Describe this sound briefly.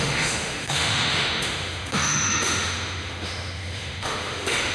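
Basketballs bouncing on a hardwood gym floor: about four sharp hits at uneven spacing, each trailing off in the long echo of the large hall, with short high squeaks of sneakers on the court between them.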